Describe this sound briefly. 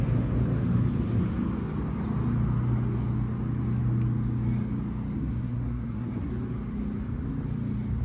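Street traffic ambience.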